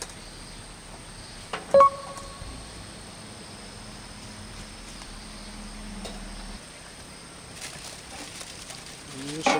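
A sharp metal clink about one and a half seconds in that rings briefly, the tongs and lid against the metal pizza-grill pan, over a steady outdoor background with a high, even hum. Near the end, aluminium foil crinkles as the baked pizza is lifted out of the pan on it.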